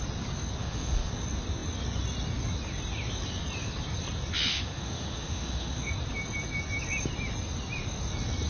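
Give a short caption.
Steady high-pitched insect chorus, with short bird chirps and trills now and then.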